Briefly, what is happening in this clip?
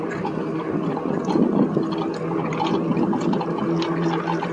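Electric bike riding along a paved road: a steady motor hum over wind and tyre rush, with scattered light clicks and rattles.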